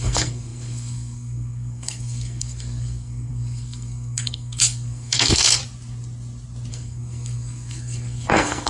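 Hands handling small cosmetic items such as a lipstick tube: scattered light clicks, with a louder rustle about five seconds in and another near the end, over a steady low hum.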